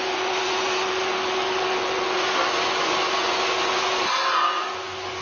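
Automatic screw-fitting assembly machine running with a steady whirring hiss and a single steady tone, which cut off about four seconds in. A softer low hum follows.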